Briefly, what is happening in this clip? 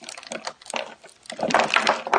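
A knife slicing through a block of soap, a few crisp cutting strokes over a faint hiss. After a short silence, hands break and crumble a crunchy chunky bar, with irregular bursts of crackling crunches that come and go.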